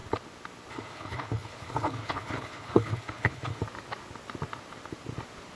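Irregular clicks and light knocks from a baitcasting reel handled close up, fingers working its handle.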